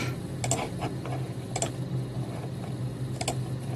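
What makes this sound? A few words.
mouse click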